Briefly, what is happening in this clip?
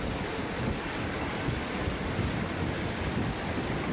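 Wind buffeting the microphone: a loud, steady, rumbling roar that largely covers a diesel-hauled passenger train running past.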